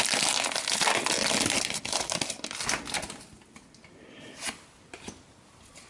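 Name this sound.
foil wrapper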